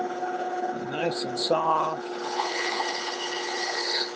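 Ryobi BS904G 9-inch 2.5-amp band saw running with a steady hum while its blade cuts slowly through a block of 2x4, a rasping, rubbing sound of the wood being fed into the blade.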